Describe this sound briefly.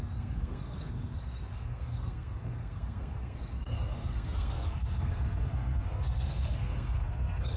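Outdoor ambience.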